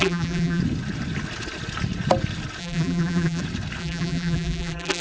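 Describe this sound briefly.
Water running from a hose into a biogas digester's feed pit while a wheelbarrow load of dung is wheeled up and tipped in.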